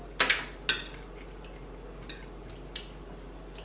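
Forks and utensils knocking against plates while eating: a sharp double clink about half a second in, another just before one second, then a couple of lighter taps later.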